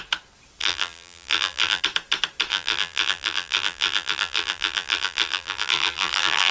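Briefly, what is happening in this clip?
Typing on a Tecware Phantom RGB mechanical keyboard with Outemu red linear switches.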